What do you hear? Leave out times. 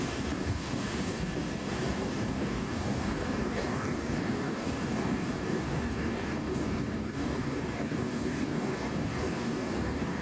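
Passenger coaches of an Indian Railways Duronto express rolling slowly past close by, a steady rumble of steel wheels on the rails with a faint steady high whine over it.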